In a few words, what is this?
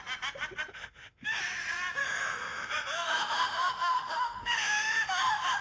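laughter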